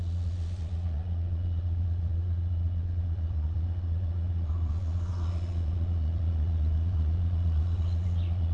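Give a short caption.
WDP4D diesel locomotive's EMD two-stroke engine approaching with a deep, steady rumble that slowly grows louder as the train draws in, with a few faint short high-pitched squeals over it.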